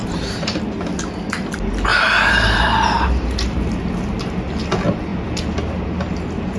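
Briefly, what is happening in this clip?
Wet eating sounds from mouthfuls of saucy spicy Korean fire noodles eaten by hand: chewing, lip smacks and sticky squishes with many small scattered clicks.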